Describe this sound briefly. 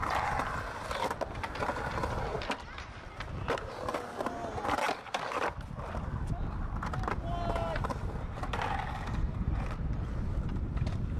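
Skateboard wheels rolling and carving across a concrete bowl, with a low rumble and several sharp clacks of the board and trucks hitting the concrete.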